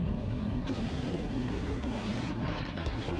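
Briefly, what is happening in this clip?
Heavy wind buffeting the microphone on a 2015 Yamaha R6 sport bike ridden at highway speed, with the inline-four engine's drone held at a steady pitch underneath.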